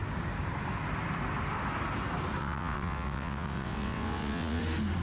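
Road traffic running steadily, with a motor vehicle's engine hum coming in and growing louder near the end.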